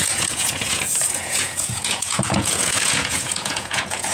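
Paper and cardboard packaging rustling as an iPad is lifted out of its box, with irregular small clicks and taps.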